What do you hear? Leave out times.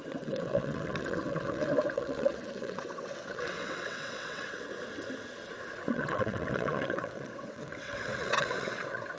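Scuba diver breathing through a regulator, heard underwater.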